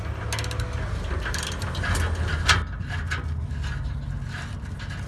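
Ratchet clicking in short runs as an O2-sensor socket loosens the oxygen sensor from the exhaust pipe, with one sharp, louder click about two and a half seconds in; after that only faint ticks as the loosened sensor is turned. A steady low rumble runs underneath.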